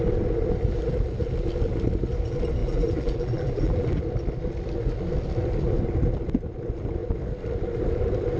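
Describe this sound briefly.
Wind buffeting a bike-mounted camera's microphone at racing speed, over a steady rumble and hum from a Brompton folding bike's tyres and drivetrain on tarmac, easing briefly a couple of times.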